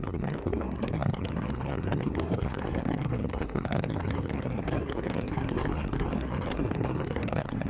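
Steady wind rushing over the microphone from a moving car, with the low rumble of the car's road noise underneath.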